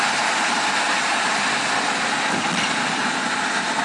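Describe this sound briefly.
Steady road noise of a car driving at highway speed, heard from inside the cabin: tyres on the pavement and wind.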